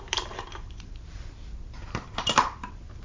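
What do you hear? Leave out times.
Sticks of blackboard chalk clinking and clattering against one another and tapping on a small chalkboard.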